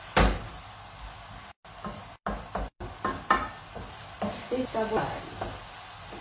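Spaghetti all'assassina sizzling as they fry in an aluminium pan, stirred with a utensil that scrapes and knocks irregularly against the pan. The sound cuts out briefly three times around the middle.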